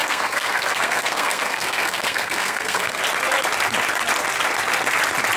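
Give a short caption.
Audience applauding: many people clapping in a dense, steady patter of claps.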